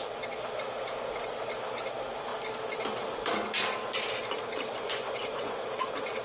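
Bridgeport milling machine spindle turning slowly in back gear, about 70 RPM, with a steady hum. A few sharp plastic clicks and knocks about three to three and a half seconds in come from lube containers being handled on the mill table.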